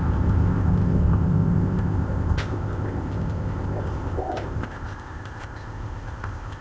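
A mourning dove's short, faint coo about four and a half seconds in, over a steady low rumble.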